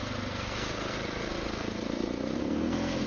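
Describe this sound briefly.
Motorcycle engine running under way on a gravel road.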